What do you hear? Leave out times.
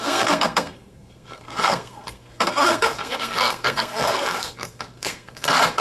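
Corrugated plastic Electrolux dishwasher drain hose being pulled through the hole in the dishwasher's plastic base, its ribs rasping against the edge in several zipper-like scrapes.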